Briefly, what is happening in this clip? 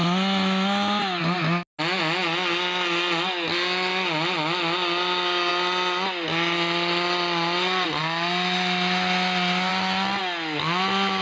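Husqvarna 288XP chainsaw, a large two-stroke saw, running hard while cutting rubberwood logs. It revs in short blips between cuts.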